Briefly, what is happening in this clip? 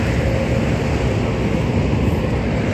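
Steady engine and tyre noise of a moving vehicle on a highway, heard from inside it.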